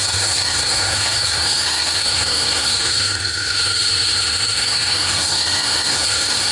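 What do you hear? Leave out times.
Table saw running steadily, a low motor hum under a high whine.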